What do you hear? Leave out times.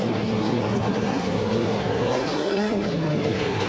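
A pack of dirt-track pure stock and four-cylinder race cars circling the oval, engines running steadily while they run in the rain-soaked track.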